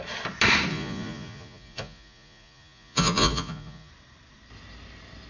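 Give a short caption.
A pan handled on a gas stove as the burner is lit.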